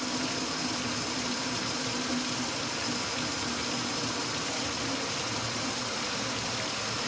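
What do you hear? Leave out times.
Kitchen faucet running at full flow into a stainless steel sink, a steady rush of water with a low hum in it. The sink's drain line is plugged with grease, so the water backs up instead of draining.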